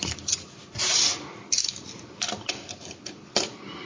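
Small Czechoslovak Mikov slip-joint pocket knife with a stamped sheet-metal handle being opened and laid down: a series of small metal clicks, a short scraping rub about a second in, and a sharper click near the end.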